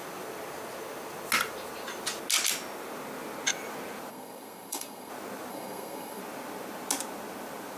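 Canon camera shutter clicking as frames are shot one at a time: about six short sharp clicks spaced irregularly, the loudest a quick pair a little over two seconds in.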